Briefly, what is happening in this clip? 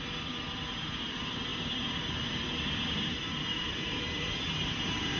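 TGV Duplex double-deck high-speed trainset rolling slowly along the platform. Its steady running and whining noise grows gradually louder as the power car approaches.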